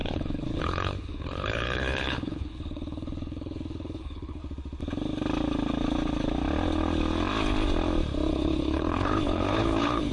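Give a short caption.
Honda Tornado trail bike's single-cylinder four-stroke engine, bored out to 293 cc, running throughout and revving up and down unevenly, with scattered clatter.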